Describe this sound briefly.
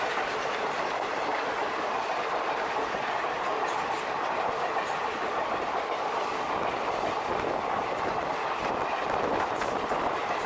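Passenger-train coaches rushing past at speed: a loud, steady rush of wheel and air noise.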